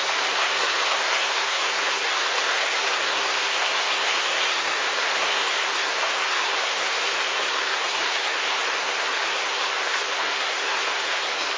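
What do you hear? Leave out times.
Steady, even water ambience from a nature-sounds background track, with no tones, beats or distinct drops standing out.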